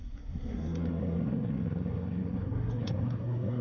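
Pickup truck engine heard from inside the cab: a low rumble, then from about half a second in a steady engine drone as the truck gets under way and runs on the road.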